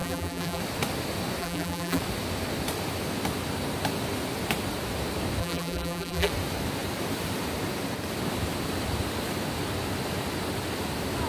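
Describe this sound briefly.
Steady rushing noise over a faint, steady high whine.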